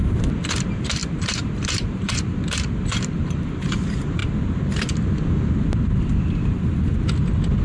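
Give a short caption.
Aluminium telescopic ladder being collapsed section by section.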